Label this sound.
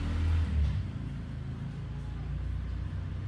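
rumble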